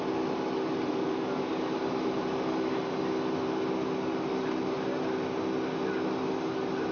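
Boeing 757 turbofan engine heard from inside the cabin during the climb after takeoff: a steady noise with a low drone of several held tones.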